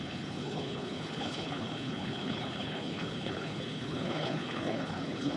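Lifted mud truck's engine running steadily as the truck crawls through a muddy water hole.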